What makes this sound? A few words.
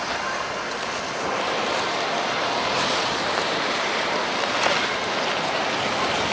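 ice skates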